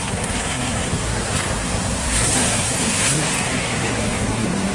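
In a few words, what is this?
car exhaust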